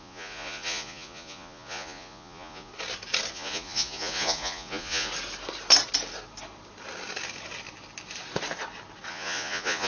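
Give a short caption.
Scissors snipping through cardstock, cutting small wedges from box flaps.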